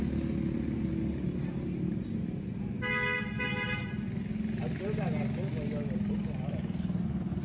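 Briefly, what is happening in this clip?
Market-yard traffic noise: vehicle engines running in a steady low rumble.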